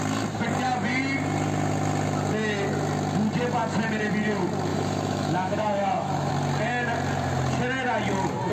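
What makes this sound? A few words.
tractor engine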